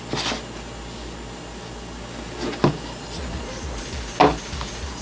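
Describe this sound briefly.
A small black box being opened by hand: a few separate soft knocks and scrapes as its lid is pulled off and the box and lid are set down.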